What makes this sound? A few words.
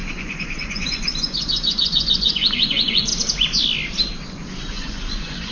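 bird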